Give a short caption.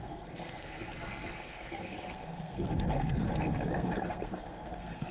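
Scuba breathing through a regulator, heard underwater.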